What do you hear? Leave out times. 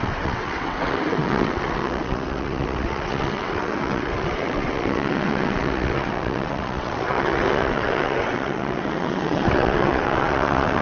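Ocean surf breaking and washing over coastal rocks, rising and falling in slow surges.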